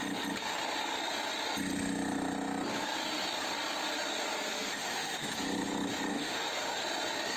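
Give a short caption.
DCK 11 kg electric demolition breaker hammer running continuously. Its motor note shifts a few times.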